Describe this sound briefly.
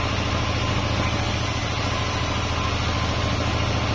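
Table-type band sawmill running steadily as it saws boards of wadang wood: an even motor hum with a hiss over it and no break or change.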